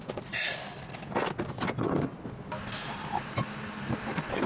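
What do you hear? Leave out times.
Clicks, rustles and clinks of camp gear being handled.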